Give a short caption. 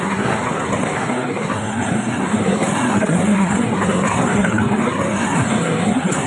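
Diesel-hauled express passenger train approaching and passing close by at speed on double track.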